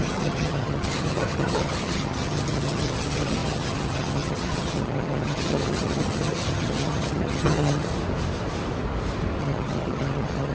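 A hand rubbing and smoothing the surface of an unfired ceramic squat-toilet pan, giving a steady scrubbing noise. There is one short knock about seven and a half seconds in.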